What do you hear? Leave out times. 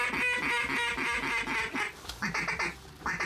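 Duck call blown to work circling ducks.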